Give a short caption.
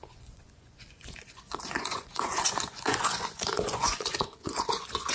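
Hands squeezing, folding and stretching glossy glittery slime: many small clicks and pops.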